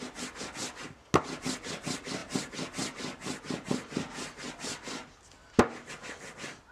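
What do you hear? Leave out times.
Hand roller (brayer) rolling printing ink out across a wooden tabletop, back and forth: a continuous rubbing with a rapid fine crackle.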